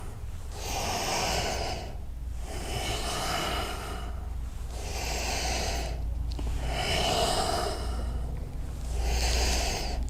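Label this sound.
breathing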